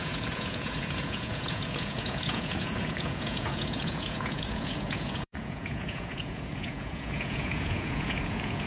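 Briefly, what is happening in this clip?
Salmon pieces sizzling in hot oil in a nonstick pan, a steady hiss.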